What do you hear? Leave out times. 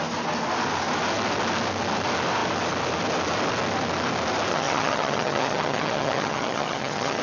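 Weima Spider 1000 industrial shredder.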